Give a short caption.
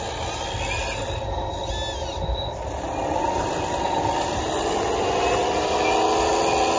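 1/14-scale hydraulic RC wheel loader running: a whine of several tones from its electric drive and hydraulic pump that rises and falls in pitch as it pushes a load of snow with its box plow.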